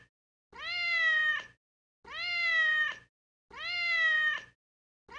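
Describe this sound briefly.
Animal calls in three repeated runs.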